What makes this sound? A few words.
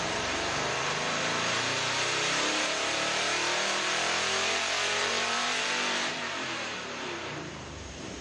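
car engine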